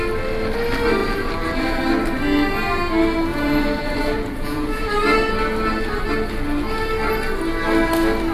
Chiang Kai-Shek Memorial Hall Station, Taipei - MRT Station
Accordion artists, Sony PCM D50 + Soundman OKM II